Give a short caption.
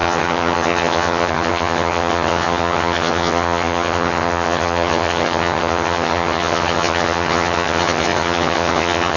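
Steady rain falling on tree leaves: a dense, even patter with single drops ticking sharper through it.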